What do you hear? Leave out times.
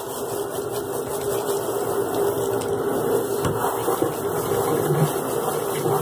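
Water spraying steadily from a hose spray nozzle onto a large dog's thick, shaggy coat in a bathing tub: an even hiss of water on wet fur.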